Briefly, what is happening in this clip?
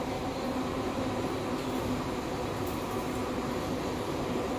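R62A subway train heard from inside the car while running at speed: a steady whine over the rumble of wheels on the rails.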